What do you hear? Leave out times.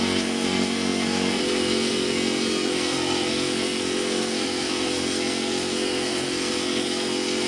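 Electric air compressor running steadily under a paint spray gun, with the hiss of air from the gun over a mechanical drone.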